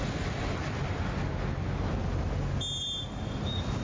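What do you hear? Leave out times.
A VLT Carioca light-rail tram passing slowly through city street traffic.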